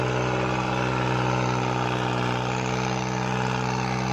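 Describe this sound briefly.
New Holland 3630 tractor's diesel engine running steadily under load as it pulls a disc harrow through ploughed soil.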